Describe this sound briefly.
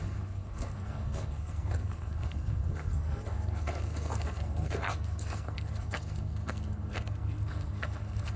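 Dogs playing and making short sounds at each other, over a steady low rumble of walking and phone handling.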